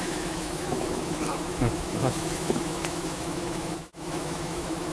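A swarm of honeybees buzzing steadily around an exposed wild honeycomb while it is smoked and cut, the bees stirred up by the harvest. The buzz drops out for a moment about four seconds in, then resumes unchanged.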